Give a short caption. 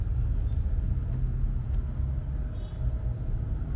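Road traffic: cars driving past on a busy multi-lane city road, a steady low rumble of engines and tyres.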